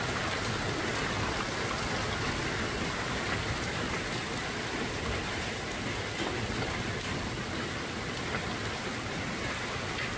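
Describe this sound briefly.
Hailstorm: heavy rain and hail falling in a steady, dense hiss, with an occasional sharper hit.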